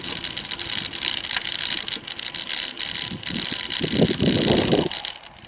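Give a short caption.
Wind rushing over the microphone with road noise from a bicycle rolling along a tarmac lane.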